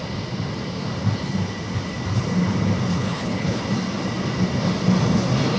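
Metro train running, heard from inside the passenger car: a steady low rumble of wheels on the rails, with a faint steady high tone above it.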